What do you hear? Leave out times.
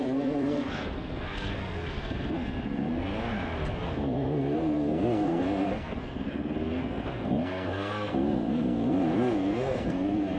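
2024 KTM 300 XC's single-cylinder two-stroke engine under way off-road, its revs rising and falling continually as the throttle is worked.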